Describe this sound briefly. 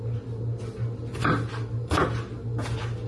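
Kitchen food preparation with utensils.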